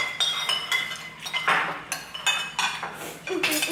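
Metal cutlery clinking against bowls and plates as people eat: quick, irregular taps, some leaving a short ringing tone.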